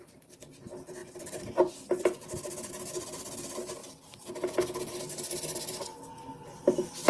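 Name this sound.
sandpaper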